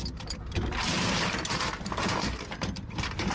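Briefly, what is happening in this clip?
A steel securement chain and a ratchet chain binder clinking and rattling as they are handled and hooked up on a metal flatbed deck: a busy run of metallic clinks and knocks.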